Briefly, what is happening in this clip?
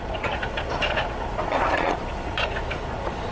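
Light clicks and clatters of a plastic toy train being handled and pushed on carpet.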